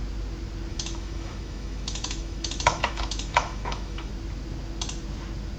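Computer keyboard keystrokes: scattered sharp taps, with a quick run of several keys around two and a half seconds in, over a faint steady hum.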